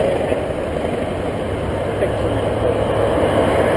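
A steady low rumble of a vehicle idling close by, with faint voices in the background.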